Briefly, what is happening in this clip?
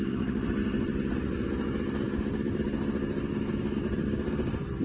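Yamaha YZ250 single-cylinder two-stroke dirt bike engine under way, the rider working the throttle.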